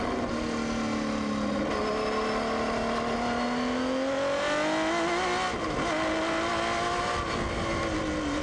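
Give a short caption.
On board a 1972 Tecno PA123/3 Formula 1 car: its 3-litre Pederzani 180° V12 (flat-12) engine running hard, rising and falling in pitch as the car accelerates and slows.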